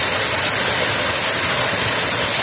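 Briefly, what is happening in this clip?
Waterfall's falling water rushing in a steady, loud, unbroken noise.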